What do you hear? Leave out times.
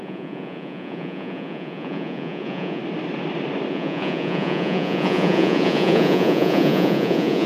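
JR 183 series electric limited-express train running past on the track.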